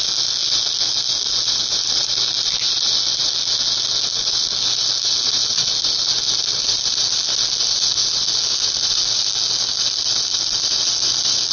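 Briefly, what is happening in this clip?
Shielded metal arc (stick) welding with an E7018 electrode at about 115 amps: a steady crackling sizzle as the rod is dragged along a steel lap joint.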